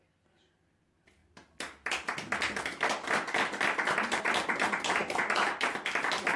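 A small group of people clapping. The clapping starts about one and a half seconds in, after a short quiet pause, and runs on dense and steady.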